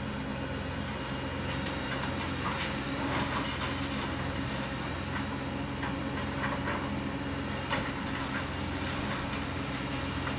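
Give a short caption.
Diesel engine of a 450C LC excavator running steadily during demolition, with occasional sharp knocks and crunches from debris being broken and dropped.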